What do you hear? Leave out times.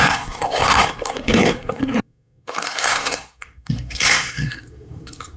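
Close-up eating sounds: crunching and chewing through the thin, agar-set sugar shell of candied mandarin tanghulu.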